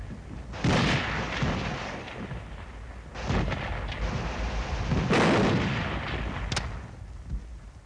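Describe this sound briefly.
Battle sounds of a mock city attack.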